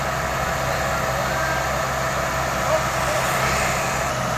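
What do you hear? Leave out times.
Komatsu PC78US mini excavator's diesel engine running steadily, an even low hum with no breaker hammering.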